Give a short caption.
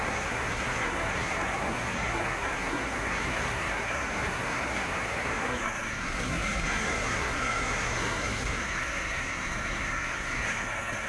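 Bixler 2 RC plane's NTM 1400kv brushless motor and 9x6 propeller running in flight, a steady high whine under heavy wind rush on the onboard camera's microphone.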